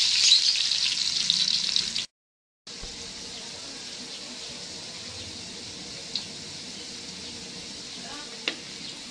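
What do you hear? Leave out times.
Potato cubes frying in hot oil in a pan, with a utensil clicking against the pan as they are stirred.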